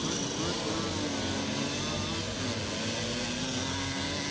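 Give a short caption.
Several small motorcycle and moped engines revving together as a pack of racers pulls away from a race start, their pitch rising and falling as they accelerate.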